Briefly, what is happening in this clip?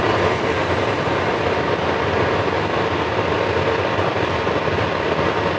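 Beef and mushroom gravy simmering in a skillet: a steady bubbling sizzle.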